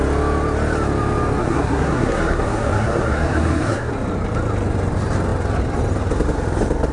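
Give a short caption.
ATV engine running under way, its pitch shifting with the throttle.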